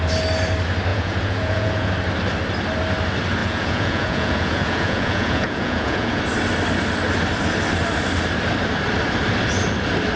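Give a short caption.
Passenger train running along the line with a steady rumble.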